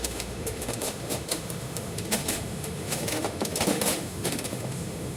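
Irregular plastic clicks and knocks from hands working inside an Epson L360 inkjet printer's open carriage area, with one louder knock about three and a half seconds in.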